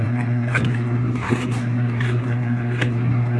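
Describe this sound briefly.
Top-loading washing machine agitating a load of clothes in water: a steady low motor hum under sloshing and splashing water.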